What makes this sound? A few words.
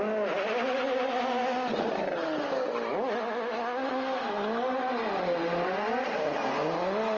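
rally car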